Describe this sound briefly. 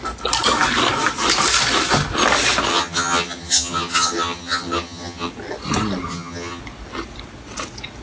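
Crunching and chewing of thick kettle-cooked russet potato chips, with crisp crackling bites.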